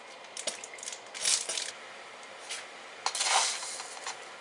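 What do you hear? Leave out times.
Scattered light clicks and taps of kitchen containers and utensils against a stainless steel pot of water.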